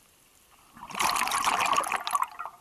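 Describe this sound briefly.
Scuba diver breathing underwater through a regulator.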